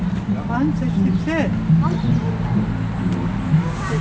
Sonntagnachmittag im Marzil oder dem Marzer. Ein Freibad mit öffentlichem Durchgang und gratis. Schon früh badeten hier die Mädchen ohne Schamtücher, eine bewegte Geschichte begleitet das berühmte Bad an der Aare.
Bern, Schweiz, 16 October